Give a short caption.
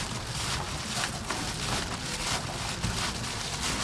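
Reflective foil bubble-wrap insulation crinkling and rustling as hands press and smooth it against a van's bare sheet-metal wall, in a run of irregular scratchy strokes.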